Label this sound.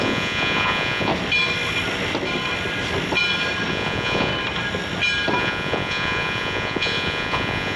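steam train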